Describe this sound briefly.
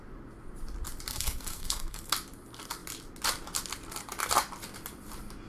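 Trading-card pack wrapper being torn and crumpled by hand. A couple of sharp crackles come first.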